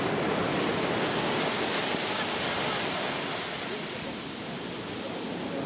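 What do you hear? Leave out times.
Mediterranean surf breaking and washing up a pebble beach.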